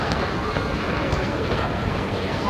Soundscapes > Urban
071 PEDROINESBRIDGE TOURISTS WATER-PLAY 2
Sounds recorded between Jardim Botânico and Convento de São Francisco (Coimbra, Portugal, 2018). Recorded with Zoom H4n mk1, using either built-in mics, Røde shotgun (I forgot which model...) and different hydrophones built by Henrique Fernandes from Sonoscopia.
play, tourists, water